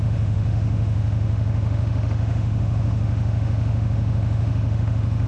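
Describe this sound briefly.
Harley-Davidson big-twin V-twin engine running under way on a gravel road, with a steady, loud low exhaust note.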